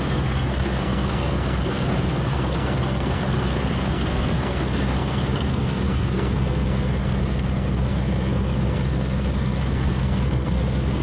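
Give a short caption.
Military helicopter in flight heard from inside its cabin: a loud, steady low drone of engines and rotors, with wind rushing through the open rear ramp.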